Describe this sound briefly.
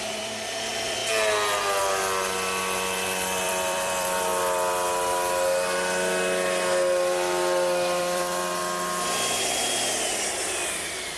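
Thickness planer motor starting with a rising whine.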